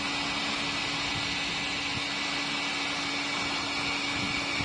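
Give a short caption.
Electric heat gun running steadily.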